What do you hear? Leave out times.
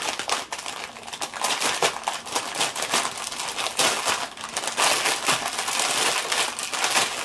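Clear plastic packaging crinkling and crackling under the hands as a bag holding a roll of small diamond-painting drill packets is handled and opened.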